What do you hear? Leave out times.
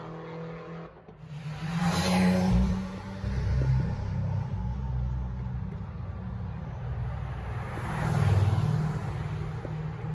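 Sports and race car engines revving hard and accelerating away, one car after another, each with a sharply rising pitch.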